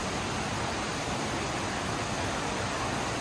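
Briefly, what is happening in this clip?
Steady rush of water from a FlowRider sheet-wave machine, water pumped up its slope and churning into foam at the top, unbroken and even throughout.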